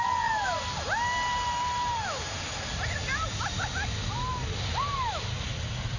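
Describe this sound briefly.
Boeing 747 jet engines running at low power as the airliner taxis.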